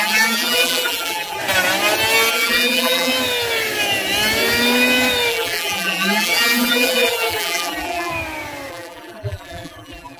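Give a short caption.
Hitachi (HiKOKI) electric hand planer cutting a very hard mulawin board in repeated passes.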